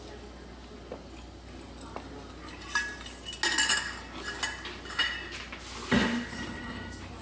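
Kitchen dishes and metal utensils clinking and clattering. A run of ringing clinks starts about halfway through, and a louder knock comes near the end.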